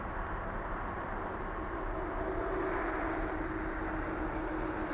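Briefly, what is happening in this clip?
Wind buffeting the microphone over a steady hiss.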